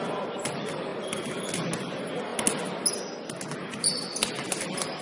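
Basketball game play on an indoor court: the ball bouncing and irregular sharp knocks, with a couple of brief high sneaker squeaks about three and four seconds in, over the steady background noise of the hall.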